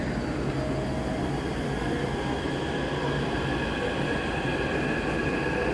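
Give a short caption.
Taipei Metro C381 electric train pulling out of an underground station: a low rumble of the wheels and running gear.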